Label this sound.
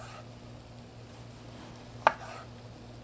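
knife chopping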